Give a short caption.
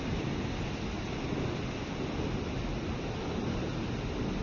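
Steady rushing roar of floodwater pouring from the Santa Rosa dam's open floodgates and churning in the gorge below. The dam is full and spilling its excess water.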